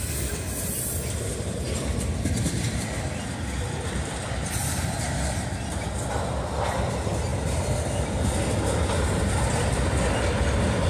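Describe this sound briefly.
Freight train of tank cars rolling past close by, the wheels clattering over rail joints.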